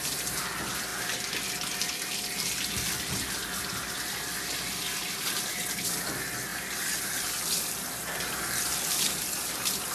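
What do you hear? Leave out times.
Water running steadily from a handheld hose sprayer as it rinses a dog's wet coat in a grooming tub.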